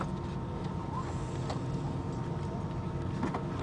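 Steady cabin hum of an Airbus A320 on the ground, its IAE V2500 engines idling, with a low rumble and a few light clicks.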